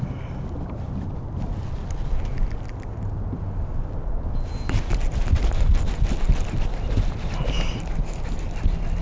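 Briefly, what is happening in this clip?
Wind buffeting the microphone of a chest-mounted camera, with water sloshing at the boat and rustling of clothing and gear.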